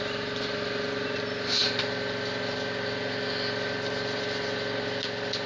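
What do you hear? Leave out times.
A steady machine hum, a motor running at an even pitch.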